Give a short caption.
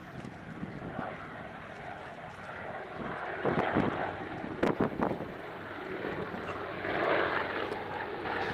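HM Coastguard search-and-rescue helicopter flying low over the water.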